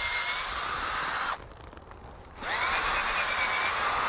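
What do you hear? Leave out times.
Cordless drill boring a hole into a fruit tree's trunk, the socket for a drill graft. The motor whines in two runs, each starting with a quick rise in pitch.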